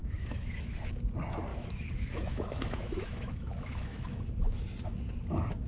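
A fishing reel being wound in as a hooked smallmouth bass splashes at the surface beside the boat, with scattered clicks and knocks.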